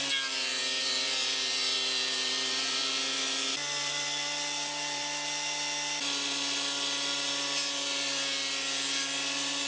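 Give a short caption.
Electric thickness planer running and planing wood: a steady whine over a hiss of cutting, its pitch stepping up or down a few times as the load changes.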